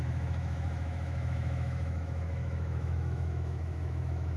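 Fishing boat's engine running steadily, a constant low drone heard on board.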